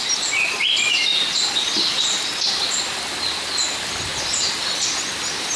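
Forest ambience of many birds chirping and calling in quick, overlapping high notes over a steady hiss, with a few lower calls about half a second in.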